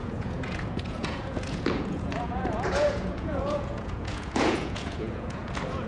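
A single sharp pop of a baseball smacking into the catcher's mitt about four and a half seconds in, after a pitch. Before it, players' shouted chatter carries across the field.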